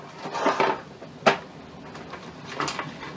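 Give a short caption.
A metal colored-pencil tin being opened by hand: light knocks and rustling handling noise.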